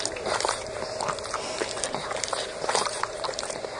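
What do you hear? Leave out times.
Boston terrier licking over and over.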